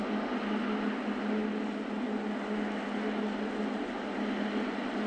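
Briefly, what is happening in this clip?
Boeing 777-300ER's twin GE90-115B turbofan engines running steadily at idle while the airliner stands still on the runway: a loud, even drone with a steady low hum.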